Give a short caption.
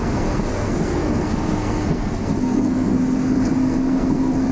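In-cabin sound of an E36 BMW 328i's straight-six engine pulling hard on track, over loud road and tyre rumble. The engine note climbs slowly and drops back several times as the car accelerates and lifts or shifts.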